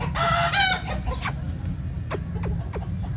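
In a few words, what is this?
rooster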